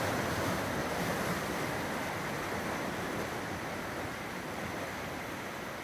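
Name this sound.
ocean waves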